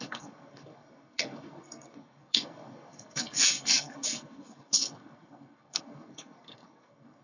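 Close-miked mouth sounds of eating fried fish: irregular wet lip smacks and chewing clicks, with a cluster of louder smacks about three to four and a half seconds in.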